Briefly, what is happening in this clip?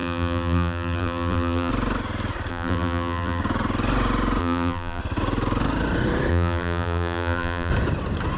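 Honda CRF250L's single-cylinder four-stroke engine running under way on a dirt trail, its pitch rising and falling with the throttle.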